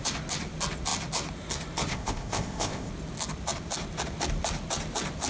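Felting needle stabbing repeatedly into wool: faint quick taps, about four a second, with a brief lull around the middle.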